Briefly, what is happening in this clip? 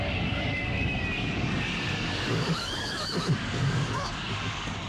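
A jet aircraft flies low overhead with a steady roar and a slowly falling whine.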